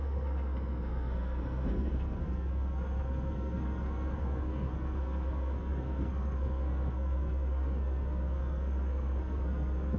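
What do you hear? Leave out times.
Steady rumble of a narrow-gauge steam train running along the track.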